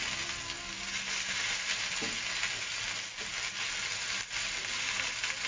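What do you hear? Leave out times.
Fern shoots (pucuk paku) sizzling steadily on a hot grill plate lined with banana leaf. A metal utensil tosses them, scraping and tapping the plate every so often.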